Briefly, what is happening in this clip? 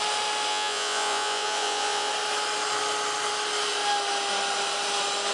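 Plunge router on a router sled running at full speed while its bit surfaces an end-grain cutting board, a steady high whine whose pitch dips slightly a few times.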